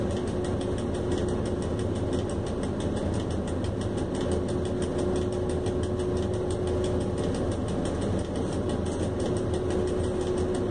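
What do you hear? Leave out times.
Steady low running rumble inside the cab of a PKP ET22 electric freight locomotive under way, with a faint hum that comes and goes.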